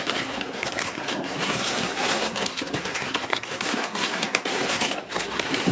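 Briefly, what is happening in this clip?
A large brown paper evidence bag being unfolded and pulled open, its stiff paper crinkling and rustling continuously.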